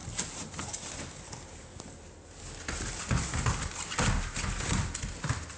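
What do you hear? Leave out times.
American Bully puppies moving about in a plastic kiddie pool bedded with wood shavings.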